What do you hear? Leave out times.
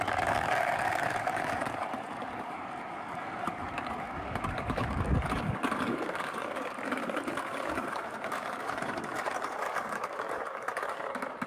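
Many glass marbles and small plastic balls rolling and clattering.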